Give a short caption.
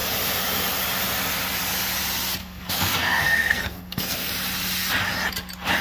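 Stair tool of a hot-water extraction ("steam") carpet cleaner working over carpeted stair treads.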